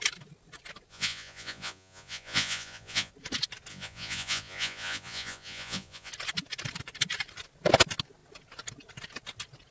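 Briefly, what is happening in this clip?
Jigsaw puzzle pieces being picked out of plastic sorting trays and set down one by one on a wooden table: a long run of light, irregular clicks and taps.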